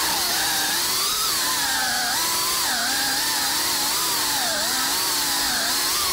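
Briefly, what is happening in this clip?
5-inch FPV quadcopter's brushless motors and propellers whining loudly, the pitch rising and falling constantly with the throttle.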